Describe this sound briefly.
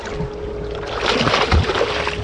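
On-deck sound aboard a fishing boat on the water.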